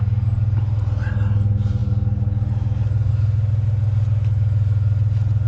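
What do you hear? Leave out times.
Pickup truck engine idling steadily, with a few light clicks and knocks of metal scrap being handled and tied down in the truck bed.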